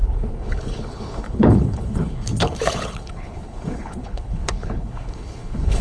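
Handling sounds of a baitcasting rod and reel in a small boat: a low steady rumble, water swishing at the boatside, a thud about one and a half seconds in and a few sharp clicks.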